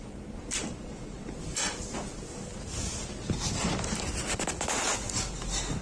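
A few light, isolated clicks and taps, then a short clattering rattle of rapid clicks about four and a half seconds in, the loudest sound.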